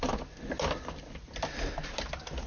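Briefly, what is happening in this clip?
Irregular clicks and taps of hard plastic parts being handled and fitted back together on an iRobot Roomba robot vacuum.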